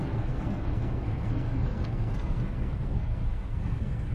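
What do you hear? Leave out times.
Streetcar running: a steady low rumble with a few faint clicks.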